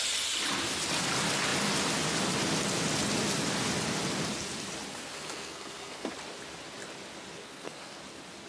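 Many large taps gushing water into a big bath, a dense splashing rush that grows gradually quieter from about halfway through.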